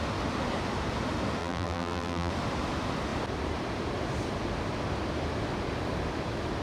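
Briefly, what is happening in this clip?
A fast mountain river rushing over rocky rapids, a steady, unbroken noise of whitewater.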